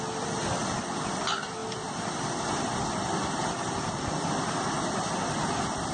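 Steady low rumble and hiss of background noise, with a couple of faint light clicks.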